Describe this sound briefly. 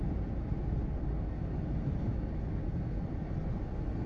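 Steady road noise of a vehicle driving along a highway: a continuous low rumble of engine and tyres, with a faint whine that drifts slightly in pitch.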